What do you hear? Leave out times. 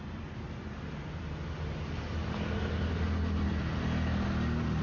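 Busy road traffic: motor vehicle engines running close by, the noise swelling and fading as vehicles pass.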